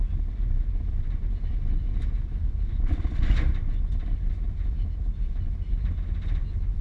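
Steady low rumble of a car's engine and tyres on the road while driving, heard from inside the cabin, with a brief louder noise about three and a half seconds in.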